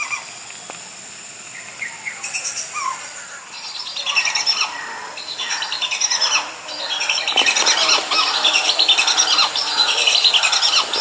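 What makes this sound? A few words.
bird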